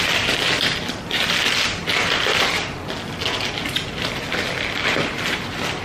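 Paper food wrapper rustling and crinkling in irregular bursts as it is peeled back from a grilled chicken wrap by hand.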